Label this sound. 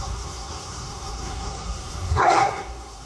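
dog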